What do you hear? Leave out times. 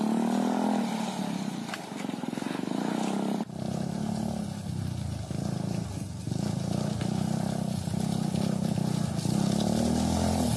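Go-kart engine running and revving, its pitch rising and falling as the kart is driven.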